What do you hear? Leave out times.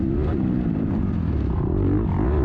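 Motocross dirt bike engine heard from on board the bike, revving up and dropping back again and again as the rider accelerates and rolls off along the track.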